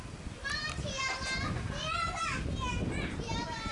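Children's high-pitched voices calling and chattering, several short calls one after another, over a low rumble.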